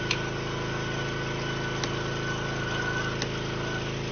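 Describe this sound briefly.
Pressure washer running the sewer jetter.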